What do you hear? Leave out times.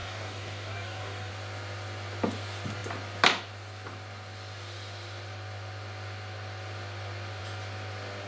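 Steady low electrical hum of the rework bench equipment, with a faint hiss.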